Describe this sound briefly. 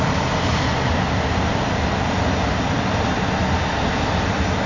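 John Deere utility tractor's diesel engine running steadily under load as it tows a C-17 by a tow bar: a steady low hum with an even hiss over it.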